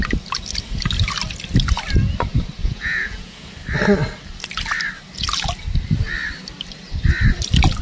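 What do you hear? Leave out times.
A wooden pestle grinding wet sardai paste of almonds and fennel in a bowl, a steady wet rubbing and squelching.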